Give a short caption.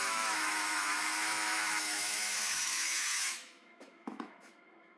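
Belt sander running against the fibreglass hull, stripping back gelcoat.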